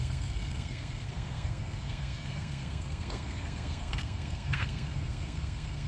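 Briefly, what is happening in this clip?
Steady low outdoor rumble, like distant traffic or wind on the microphone.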